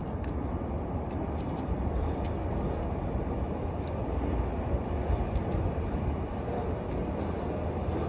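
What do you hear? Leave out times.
Short, high chirps of small birds scattered throughout, over a steady low rumble.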